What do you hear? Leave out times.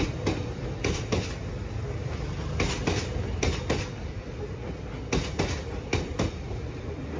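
Vietnam Railways passenger train rolling past close by: a steady low rumble of the coaches, with the wheels clacking over the rail joints in irregular clusters.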